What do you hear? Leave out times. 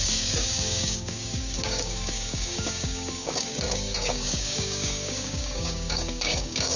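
Ground chili spice paste sizzling in hot oil in an aluminium wok, with a metal spatula scraping and tapping against the pan as the paste is stirred.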